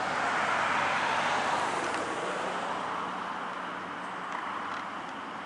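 Road traffic passing on a highway: the steady tyre and engine noise of vehicles driving by, slowly fading as they move away.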